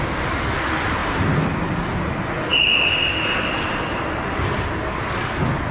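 Steady ice-rink noise, with a hockey referee's whistle blown once about two and a half seconds in as a single high tone that fades out over about two seconds. A short hissing burst comes near the end.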